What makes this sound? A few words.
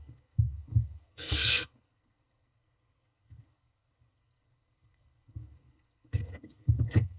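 barn owl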